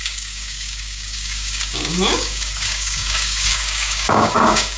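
Vegetables frying in a stainless-steel wok with a steady sizzle while being stirred with a spatula. Near the end, two loud scrapes or knocks of the spatula against the wok.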